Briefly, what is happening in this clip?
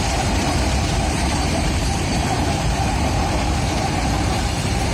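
Covered goods wagons of a freight train rolling past at speed close by: a loud, steady rumble of steel wheels on the rails.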